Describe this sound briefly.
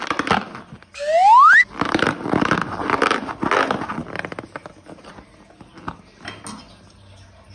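Slime and a rubber balloon being squeezed and handled: dense wet crackling and crinkling clicks.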